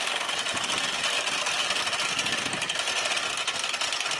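Several hand-crank winches on the posts of a portable boat lift being cranked at once to raise a sailboat. Their clicking is so fast and overlapping that it runs together into a steady, loud rattle.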